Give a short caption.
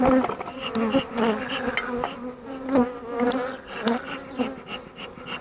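Honey bees buzzing around an open hive, single bees flying close past the microphone with a hum that swells and bends in pitch as they pass. Scrapes and clicks of a hive tool on the wooden frames come now and then.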